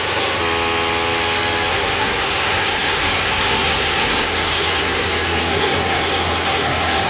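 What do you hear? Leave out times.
DBL DB-328 brush cutter's 30.5cc single-cylinder air-cooled two-stroke engine running at cutting speed while its nylon trimmer line cuts grass.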